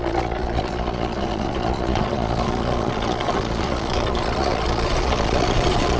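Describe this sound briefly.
Prototype electric rail cart rolling along old steel rails: a steady rumble and rattle from its wheels on the track, with scattered knocks.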